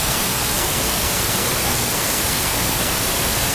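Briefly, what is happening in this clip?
Steady, unchanging static hiss, strongest in the high frequencies, with no speech or other sounds.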